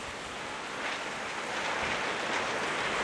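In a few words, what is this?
wind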